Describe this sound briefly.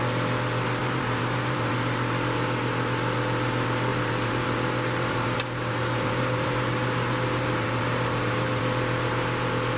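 Steady hum and whir of a small electric desk fan running.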